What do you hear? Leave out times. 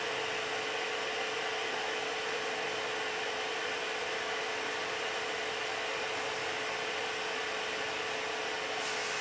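Fuji Semi-PRO 2 HVLP spray system's two-stage turbine running steadily, a loud blower hiss with a constant hum.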